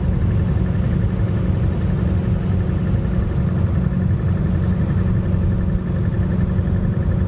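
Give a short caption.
Vintage farm tractor engines running steadily at low speed, a continuous even drone.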